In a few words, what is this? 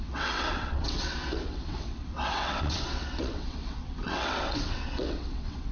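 breathing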